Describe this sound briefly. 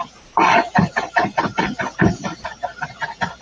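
Chef's knife rapidly chopping garlic on a wooden cutting board.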